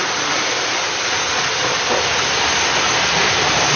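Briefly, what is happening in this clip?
Hornby APT model train with a freshly serviced ringfield motor running around an OO gauge layout.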